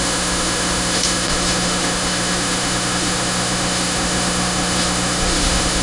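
A steady low hum with a few faint, scattered clicks from the computer's controls during mouse-driven painting.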